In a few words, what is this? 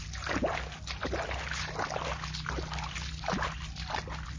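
footsteps in water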